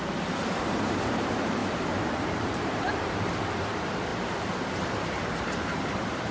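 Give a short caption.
Small sea waves breaking and washing up a sandy beach: a steady rushing hiss of surf.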